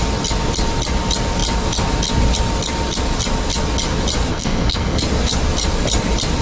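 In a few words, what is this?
clock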